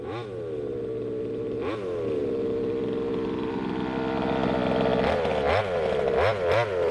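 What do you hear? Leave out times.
Big-bore two-stroke gasoline engine of an HPI Baja 5SC 1/5-scale RC truck with a silenced side-pipe exhaust, being driven: short throttle blips.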